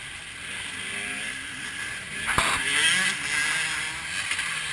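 Motocross bike engines revving, their pitch rising and falling as the bikes ride the track. A single sharp knock comes about two and a half seconds in, followed by a louder stretch of engine noise.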